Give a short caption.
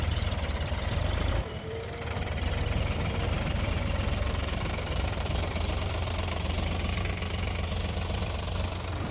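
Diesel tractor and JCB 3DX backhoe loader engines running in a steady low drone.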